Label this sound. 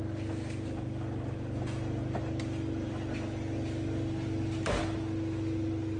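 machine hum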